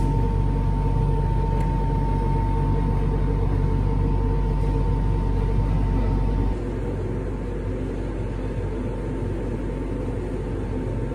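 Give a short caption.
Steady mechanical hum with a thin high whine, like a fan or extractor running, broken by a few sharp clicks and knocks as the clamped mould is handled and opened.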